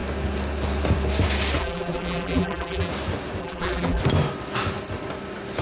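A metal spoon knocking and scraping against a ceramic pudding basin as sticky Christmas pudding mixture is spooned in and pressed down, with the loudest knock about four seconds in. A steady low hum runs underneath.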